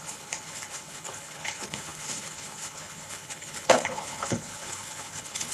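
Thick masala paste frying in a nonstick kadai, spluttering with small scattered pops over a low steady hum. A sharp knock about three and a half seconds in and a second one half a second later, from the steel ladle or a larger spatter.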